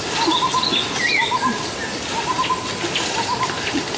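Birds calling: a run of three or four quick low notes repeats about once a second, with higher chirps and short gliding whistles from other birds over it.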